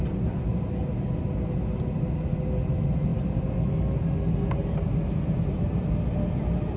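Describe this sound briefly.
Airliner cabin noise of an Airbus A321 with IAE V2500 engines: a steady low rumble with a faint engine whine slowly rising in pitch.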